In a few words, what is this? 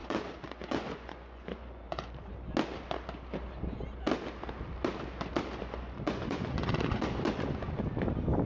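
fireworks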